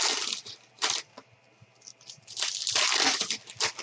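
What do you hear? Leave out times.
Foil trading-card pack wrappers being torn open and crinkled by hand, pack after pack.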